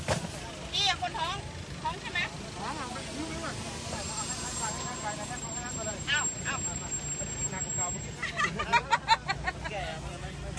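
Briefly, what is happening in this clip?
A vehicle's engine running with a low, steady hum, heard from inside the cab as it creeps along, under a murmur of voices from a roadside crowd.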